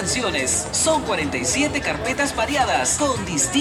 Speech > Solo speech
Vocal Paruro Lima Peru Vendedor de USB con canciones
Vocal Sound. Recorded audio heard on the streets of Paruro - Lima in a business that sells USBs recorded with songs. Paruro Street in Lima is a historic, bustling lane famed for its traditional watch repair shops, old-school jewelry stores, and classic street food like anticuchos. It feels like a step back in time with its colonial balconies and authentic local vibe.
peru, Paruro, lima, VOCAL, coster, usb, Street, vendors